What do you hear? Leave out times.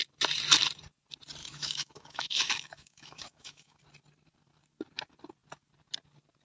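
A red onion being peeled and cut with a knife on a wooden chopping board: irregular crisp crunches and crackles as the blade works through the onion, with short clicks.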